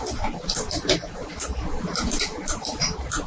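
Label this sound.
mouse and keyboard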